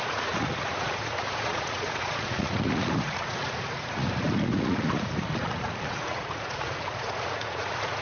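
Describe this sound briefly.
Bubbler fountain jets in a tiled water-feature pool splashing and churning steadily.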